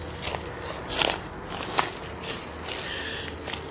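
Footsteps crackling and crunching on dry leaf litter and pine needles, a few scattered steps.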